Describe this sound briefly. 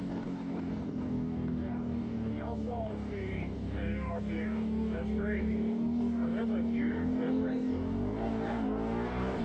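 Can-Am Outlander 850 XMR's Rotax V-twin engine running at speed under a rider, fitted with a new CVTech clutch kit.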